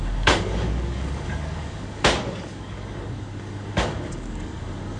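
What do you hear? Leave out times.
Heavy diesel earthmoving machinery running steadily.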